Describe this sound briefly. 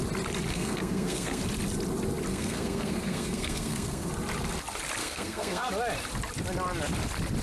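Wind buffeting the microphone over the rush of water along the hull of a Venetian rowing boat under way with its crew rowing.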